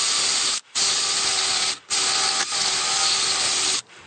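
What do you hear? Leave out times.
A cordless drill spins a wire wheel brush against the steel of a rusty axe head, a steady motor whine under a harsh scraping hiss, stopping and starting many times as the rust is stripped.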